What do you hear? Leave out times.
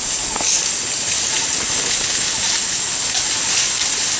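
Steady hiss of outdoor ambience with a constant high whine.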